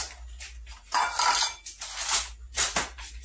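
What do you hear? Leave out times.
Clatter of a plastic measuring cup and utensils against a metal mixing bowl as a cup of flour is tipped in.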